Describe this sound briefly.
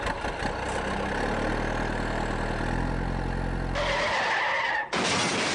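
A truck engine running with a steady low drone that starts suddenly.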